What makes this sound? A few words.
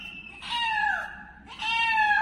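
kitten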